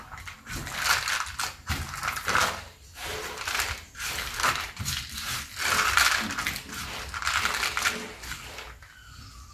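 Hands squeezing and mixing steamed rice noodles on a banana leaf: irregular soft rustling and crinkling that fades near the end.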